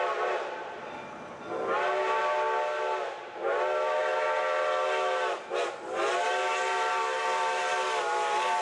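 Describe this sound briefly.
Reading & Northern T1 #2102 steam locomotive sounding its whistle in several blasts.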